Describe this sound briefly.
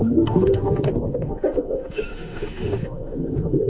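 Scuba diver breathing through a regulator underwater.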